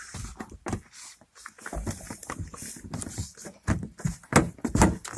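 Irregular knocks, taps and clicks of a car door lock unit and its fittings being handled and pushed back into place inside the door shell, with the sharpest knocks in a cluster about four and a half seconds in.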